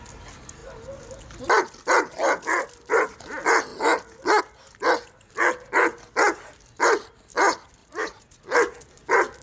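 Kohati Gultair dog barking repeatedly in a steady run of short, loud barks, about two to three a second, starting about one and a half seconds in.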